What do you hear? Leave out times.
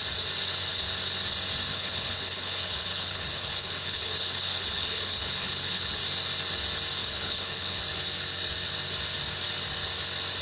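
Carbureted car engine running with the air cleaner removed: a loud, steady hiss of air drawn through the open carburetor over a steady lower hum, during an engine flush (gurah) to clean carbon from the engine.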